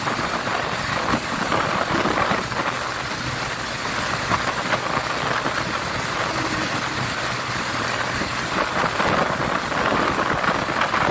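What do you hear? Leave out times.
Honda XRM 125 Fi's single-cylinder engine running steadily at road speed in fourth gear, mostly covered by a constant rush of wind over the microphone.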